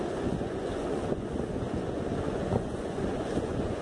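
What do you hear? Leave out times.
Steady low rushing noise with no distinct events.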